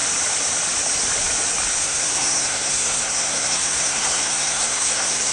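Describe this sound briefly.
Shallow rocky stream running steadily over stones and small ledges, an even rushing hiss that never changes.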